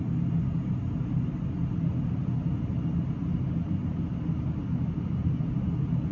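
Steady low background rumble with a faint hiss above it, unchanging throughout.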